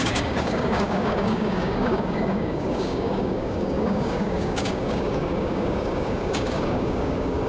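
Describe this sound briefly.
The 1896 Market Street Railway streetcar No. 578 running along its rails: a steady, loud rumble of wheels on track and its two GE 1000 motors, with occasional sharp clicks.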